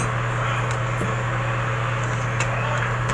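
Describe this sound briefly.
Steady low hum and hiss, with a few faint clicks and taps as a smartphone's replacement screen and frame are handled and pressed together.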